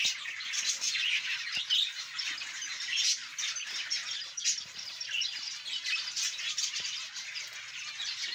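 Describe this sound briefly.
A colony of caged zebra finches calling: many short, high calls overlap into a steady chatter.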